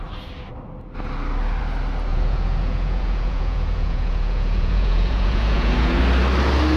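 Coach bus engine running at the roadside, then revving up with a rising engine note as the bus pulls away, about four and a half seconds in.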